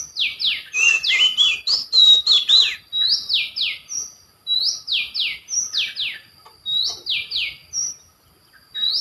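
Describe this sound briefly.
Oriental magpie-robin calls played from an MP3 lure.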